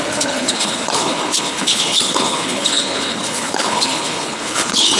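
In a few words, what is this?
tennis ball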